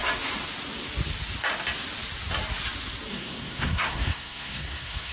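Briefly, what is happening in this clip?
Chicken pieces and sliced zucchini and squash sizzling on a steel Blackstone flat-top griddle, with metal spatulas repeatedly scraping and clacking across the cooktop as the food is tossed and pushed together.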